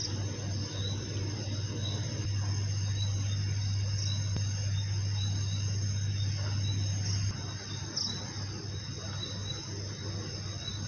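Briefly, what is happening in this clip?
Crickets and other night insects chirping steadily in high-pitched trills.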